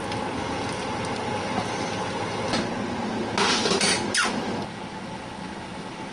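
Low steady hiss of a pot of boiling pasta water, broken about three seconds in by three quick, sharp squeaks, the last one sliding down in pitch.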